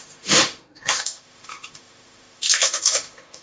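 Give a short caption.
Plastic packaging crinkling and rustling as small bagged merchandise is handled, in irregular bursts of crackle.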